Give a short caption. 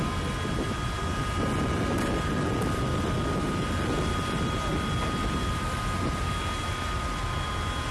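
A Navy warship's machinery running as the ship glides past close by: a steady low rumble with a constant whine of several high tones over it.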